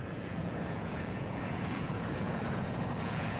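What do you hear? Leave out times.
Boeing 737-800's CFM56-7B26E turbofan engines spooling up to takeoff thrust.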